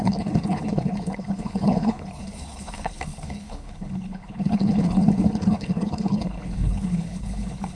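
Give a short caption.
Scuba diver breathing underwater through a regulator.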